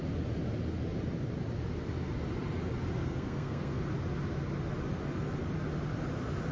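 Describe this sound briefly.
Rubber-tyred Montréal Métro train running through a tunnel, heard from inside the car.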